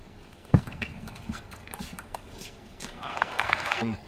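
Hushed indoor arena with light knocks roughly every half second, the first one sharper, typical of a table-tennis ball being bounced before a serve; a faint crowd murmur rises near the end.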